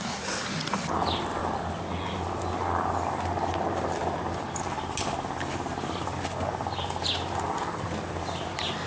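Outdoor ambience: a steady low hum from an unseen source, with a few short bird chirps and a single sharp click about four and a half seconds in.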